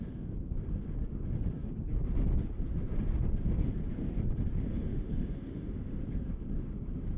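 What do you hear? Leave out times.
Wind buffeting an action camera's microphone: a loud, gusting low rumble that rises and falls.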